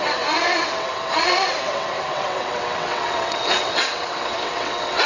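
Several radio-controlled model cars' small engines running together at the starting line with a steady high buzz, with a couple of sharper bursts near the end.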